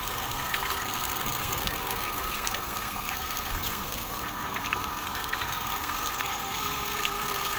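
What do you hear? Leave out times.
CLESOL wet solar-panel cleaning robot running along a row of panels: a steady motor whine over an even hiss of spraying water.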